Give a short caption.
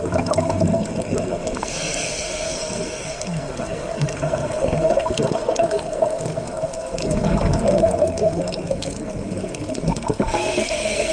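Scuba diver breathing through a regulator underwater.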